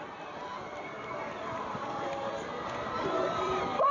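A crowd of students' voices mingling in open air, a steady jumble of overlapping chatter with no single clear speaker.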